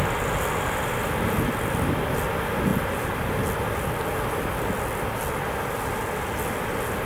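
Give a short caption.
Boeing 747-400 freighter's four jet engines at takeoff power, a steady low rumble heard from behind as the aircraft rolls away and lifts off, slowly fading.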